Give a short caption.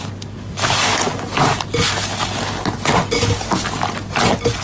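Hands squishing and kneading slime in a glass bowl: quick, irregular crackling and popping as air pockets in the slime burst and squelch.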